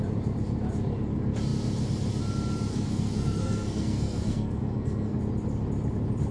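Cummins ISL9 diesel engine of a NABI 40-SFW transit bus running steadily, heard from the rear of the bus. About one and a half seconds in, a hiss of released air lasts some three seconds, with two short high beeps inside it.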